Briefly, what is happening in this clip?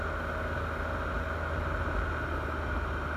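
Steady, muffled road and drive rumble of a moving car, heard through a sealed waterproof camera casing on the front bumper.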